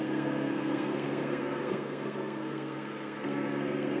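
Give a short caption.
Diesel engine of a Yanmar SC2450 compact 4x4 tractor running steadily under load while plowing snow.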